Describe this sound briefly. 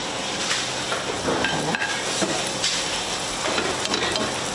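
Chopped garlic sizzling in olive oil in a non-stick frying pan, stirred with a slotted spatula that scrapes against the pan now and then.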